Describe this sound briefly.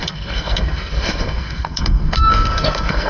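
Metal latch plates of a Tanaka four-point camlock racing harness clinking and clicking into its round quick-release buckle as it is done back up. There are scattered clicks.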